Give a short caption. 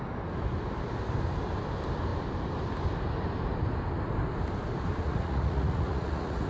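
Steady wash of ocean surf on a beach, with wind rumbling on the microphone.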